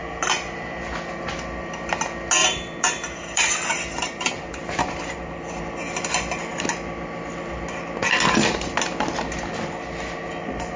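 Stainless steel spatula and spoon clinking and scraping against the inside of a stainless steel pot while the cooked dough is pried loose. Scattered sharp clinks, the loudest about two seconds in, and a burst of scraping knocks around eight seconds in.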